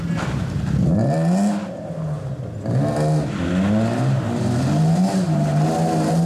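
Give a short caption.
Rally car engines revving hard on a loose winter course.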